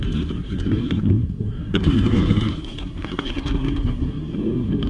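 Downhill mountain bike ridden fast over a dirt trail, heard from an action camera mounted on the rider or bike: tyres rumbling over the ground, the bike rattling and clattering over bumps, and wind buffeting the microphone.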